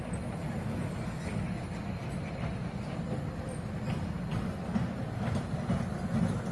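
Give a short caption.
Kiddie-ride miniature train running along its narrow-gauge track: a steady low rumble with a few faint ticks from the wheels on the rails.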